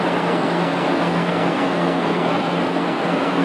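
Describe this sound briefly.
Paint spray booth's ventilation fans running: a steady rush of air with a low hum underneath.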